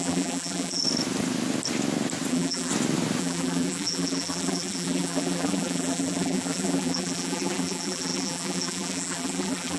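A kitten purring softly and steadily, with a few faint clicks.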